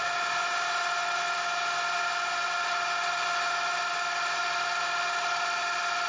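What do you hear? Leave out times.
Fadal VMC 30x16 vertical machining center spindle whining as it runs.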